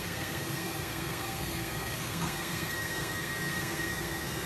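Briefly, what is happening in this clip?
Doosan NHP5000 horizontal machining center running, a steady whir with a constant high-pitched whine over a lower hum.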